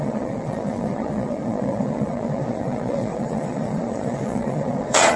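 Steady room tone: a low, even hum with a faint steady tone under it. About five seconds in there is one short, sharp sound.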